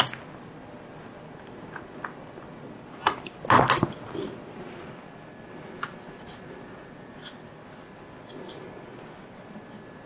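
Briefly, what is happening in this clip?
Light clicks and taps of a tablet battery and the plastic chassis being handled as the battery is set in and pressed into place.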